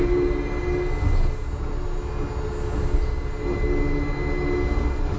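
Uijeongbu Light Rail's rubber-tyred automated train running along its concrete guideway, heard from inside the front of the car: a steady low rumble from the running gear with a humming motor tone and a faint high whine.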